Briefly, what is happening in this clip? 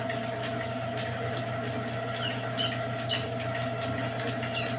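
Chick peeping inside a running egg incubator.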